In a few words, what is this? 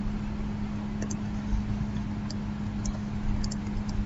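computer mouse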